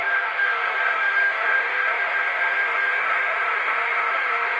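Broadway Limited Paragon4 HO-scale EMD GP20 model locomotives running, their onboard sound systems playing a steady diesel engine sound with a high whine and no low rumble.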